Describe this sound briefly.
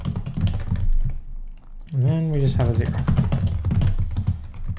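Computer keyboard typing: rapid, irregular keystrokes in runs with short pauses.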